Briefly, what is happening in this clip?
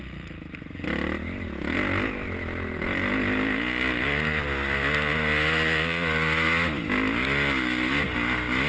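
Motocross bike engine revving hard, its pitch climbing and dropping again and again as the throttle is worked around the track, heard from a helmet camera.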